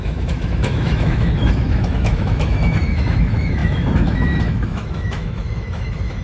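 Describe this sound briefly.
A freight train of covered hopper cars rolling along the rails, building to a steady rumble.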